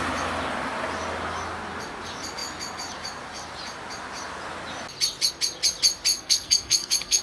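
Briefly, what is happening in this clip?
Birds chirping outdoors.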